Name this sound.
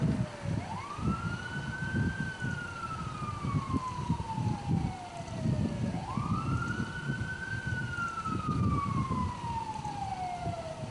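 police siren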